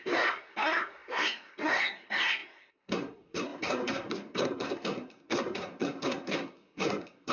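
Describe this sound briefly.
Sampled solo cello effect hits from the 8Dio CASE Strings library, played through Kontakt.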